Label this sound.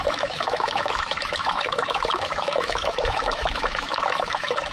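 stream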